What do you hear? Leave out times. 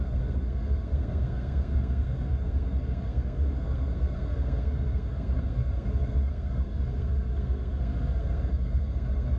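Cessna 172 piston engine and propeller droning steadily, heard inside the cabin.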